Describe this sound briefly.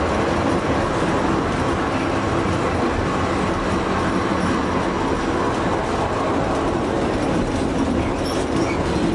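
Vintage motor railcar riding along the track, heard from inside its cab: a steady engine hum with the clickety-clack of the wheels over rail joints.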